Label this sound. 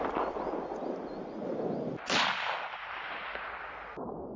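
rifle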